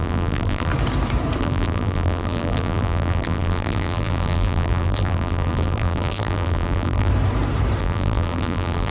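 Soft plastic crinkles and light ticks from photocards in card sleeves being handled and slid into the clear plastic pocket pages of a ring binder, a few louder crinkles standing out, over a low steady rumble.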